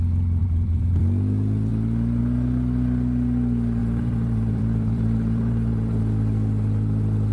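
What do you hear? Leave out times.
Engine of the vehicle towing a wakeboarder on snow: it idles low.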